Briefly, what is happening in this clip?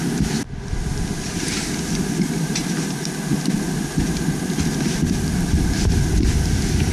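Irregular low thumps and wind rumble on the microphone, with a few faint sharp crackles from twigs burning in a small folding wood stove.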